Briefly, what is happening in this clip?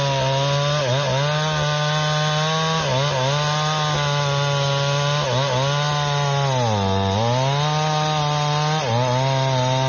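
Small two-stroke chainsaw (New Paxton) cutting into a standing jengkol tree's trunk at full throttle. The engine's pitch sags again and again as the chain bogs in the wood.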